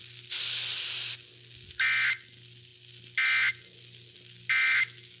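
Three short data bursts about a second and a half apart from a Tecsun handheld radio's speaker, after a second of hiss: the Emergency Alert System end-of-message (EOM) code that closes the Required Monthly Test.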